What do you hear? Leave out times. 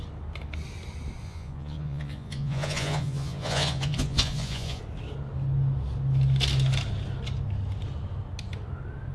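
Steel tape measure drawn out across a sheet of drywall on a workbench.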